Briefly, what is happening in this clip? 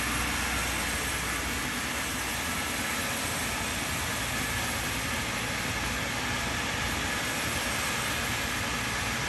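Large vertical band saw running steadily, its blade ripping lengthwise through a big hardwood log.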